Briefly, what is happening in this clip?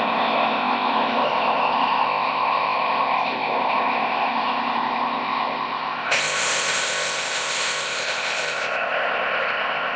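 Whine of a model RC excavator's electric motors and hydraulic pump working, the pitch gliding up and down as the machine moves.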